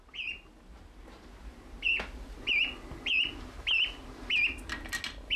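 Canada goose gosling peeping: short, high, clear calls that rise and fall in pitch. One comes near the start, then a steady run of about seven, roughly one every half second.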